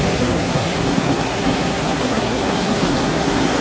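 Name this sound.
ocean waves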